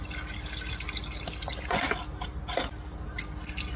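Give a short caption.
Cooking ingredients going into a pot: a few sharp knocks and clicks.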